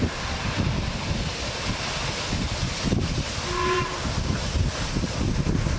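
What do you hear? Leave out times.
Steam locomotive approaching with its train: the whistle gives two blasts close together.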